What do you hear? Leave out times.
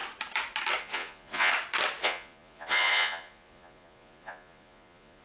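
A metal spoon clinking and scraping in quick repeated taps as cooked elbow macaroni is pushed out of a plastic colander and spread in a ceramic casserole dish.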